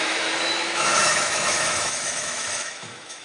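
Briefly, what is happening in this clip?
Makita dry-cut metal chop saw with a toothed blade cutting through a short length of metal tube.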